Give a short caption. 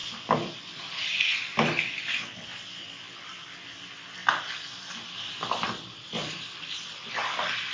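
Chicken pieces sizzling in hot oil with onion and ginger-garlic paste in a non-stick wok, at the bhuna (browning) stage, while a wooden spatula stirs them with repeated short scrapes and knocks against the pan.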